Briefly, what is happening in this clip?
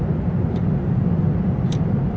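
Steady low rumble of a Boeing 747-400's cabin in flight, engine and airflow noise heard from inside the cabin, with the aircraft on low approach over water. A few faint ticks sound now and then.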